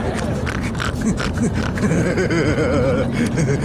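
A man laughing heartily, a long run of wavering ha-ha pulses with no words.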